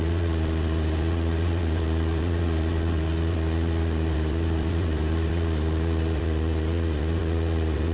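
Cessna 172 Skyhawk's piston engine and propeller running steadily in cruise, heard inside the cabin as an even, unchanging low drone.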